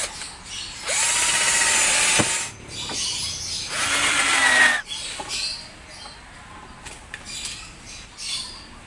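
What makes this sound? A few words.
drill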